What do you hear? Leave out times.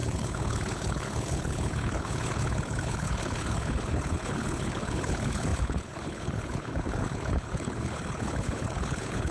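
Class 37 diesel locomotive's English Electric V12 engine working hard under power as it pulls away, heard close alongside the engine room.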